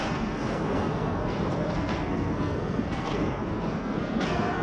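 Ice hockey play in an echoing indoor rink: a steady scraping rumble of skates and sticks on the ice, with sharp knocks near the start and again about four and a half seconds in.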